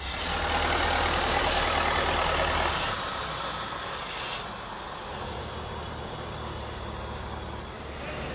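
Small diesel shunting locomotive's engine running steadily, with a few short hisses of air in the first half. The sound drops in level about two and a half seconds in.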